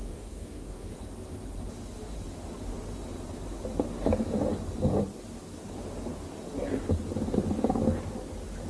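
Steady low rumble and hum of an old cassette recording, with muffled bumps and rustles on the microphone about halfway through and again near the end as it is handled.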